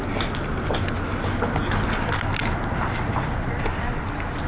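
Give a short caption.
Steady low rumble of road traffic and vehicle engines in a parking lot.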